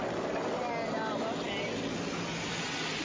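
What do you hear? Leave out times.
Automatic tunnel car wash's wash cycle heard from inside the car: water spray and washing equipment beating on the body and soaped-up windows in a loud, steady rush over a low machine hum.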